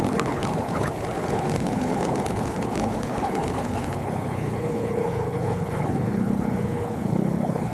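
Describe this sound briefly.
Motorcycle engines running as the rider moves through slow traffic among other motorbikes.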